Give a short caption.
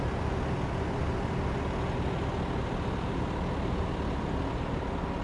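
Heavy diesel truck engine idling steadily.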